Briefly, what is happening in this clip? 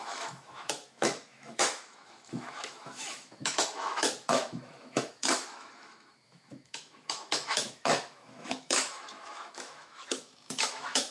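Fingerboard (miniature finger skateboard) clacking on a wooden tabletop and a metal box ledge: sharp, irregular clicks as the board pops, flips and lands, with short stretches of small wheels rolling between them.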